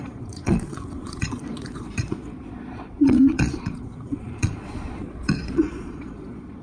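Forks clinking and scraping on a plate as noodles are twirled, with chewing of the noodles. Sharp clinks come every second or so, with a louder cluster a little past the middle.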